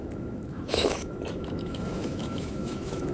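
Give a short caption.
Close-miked chewing of a curry-soaked piece of luchi (puffed fried bread), with wet mouth sounds and small clicks.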